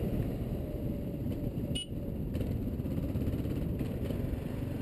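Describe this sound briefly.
Kawasaki KLR650's single-cylinder engine running as the motorcycle rides along at a steady pace, heard from a helmet-mounted camera, with a dense low rumble throughout.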